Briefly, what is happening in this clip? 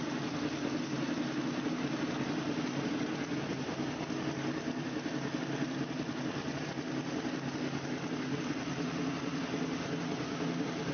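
A trophy truck's fuel-injected race engine running at a steady idle on its first start-up, loud and unchanging in pitch.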